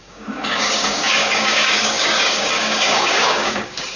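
Steady rush of running water, starting about half a second in and fading out just before the end.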